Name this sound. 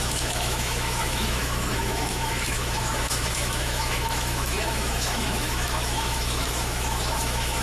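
hex key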